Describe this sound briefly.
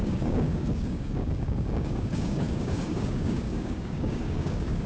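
Freight train of empty stake wagons rolling past close by: a loud, steady rumble of wagons and wheels, with occasional clacks of the wheels over rail joints.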